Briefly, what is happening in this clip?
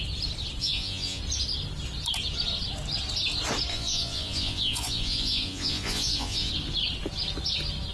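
A dense chorus of small birds chirping rapidly, with farmyard fowl calling over it a few times in drawn-out falling calls.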